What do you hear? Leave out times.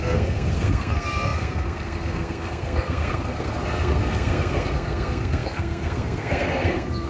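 Heavy loaded diesel cargo truck driving slowly past, its engine running with a steady low rumble.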